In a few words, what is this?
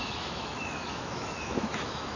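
ambient noise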